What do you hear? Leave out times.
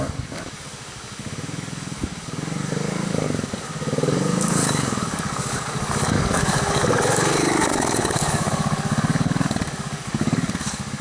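Off-road dirt bike engines revving as they climb a rocky trail.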